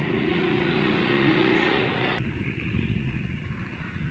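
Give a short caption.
An engine running steadily at a slightly wavering pitch.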